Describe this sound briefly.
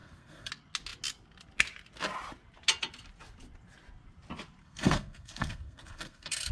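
Hand ratchet wrench clicking as a brake caliper bolt is backed off.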